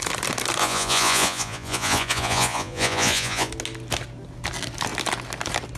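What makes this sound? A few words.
chip bag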